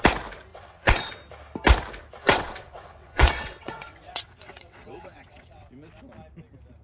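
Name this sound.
gunshot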